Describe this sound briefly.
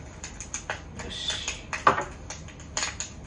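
Light metallic clicks and scrapes as ground coffee is put into the aluminium filter funnel of a Bialetti Moka Express stovetop espresso maker.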